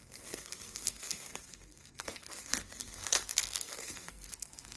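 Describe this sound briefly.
Plastic bubble wrap crinkling and rustling as it is pulled off a small cup by hand, in irregular crackly bursts with sharp little clicks.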